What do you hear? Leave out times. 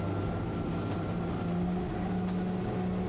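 Twin Yamaha 300 V6 outboard motors running at cruising speed, a loud steady drone with the rush of water from the wake beneath it.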